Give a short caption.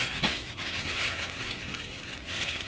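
Tissue paper crinkling and rustling as a wrapped package is pulled open by hand.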